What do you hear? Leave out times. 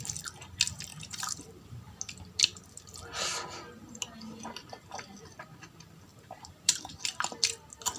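Fingers mixing rice into runny dal on a steel plate: wet squelching and many small irregular sticky clicks, close to the microphone.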